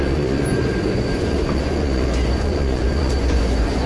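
Cabin noise inside a Taipei Metro C381-type train car: a steady low rumble with a faint, steady high whine above it.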